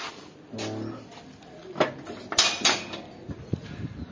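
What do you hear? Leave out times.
Metal gate being unlatched and pushed open.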